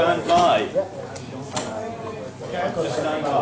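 Men talking indistinctly, in loose, casual chatter.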